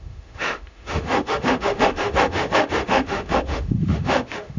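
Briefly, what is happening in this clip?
Handsaw cutting across a timber beam in quick, even back-and-forth strokes, rasping through the wood.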